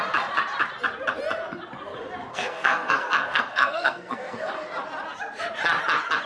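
A man laughing in quick bursts, three spells of laughter with short lulls between.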